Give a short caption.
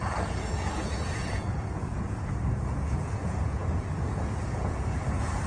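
Freight train of tank cars and boxcars rolling past on steel rails: a steady rumble of wheels on track, with high-pitched wheel squeal coming and going.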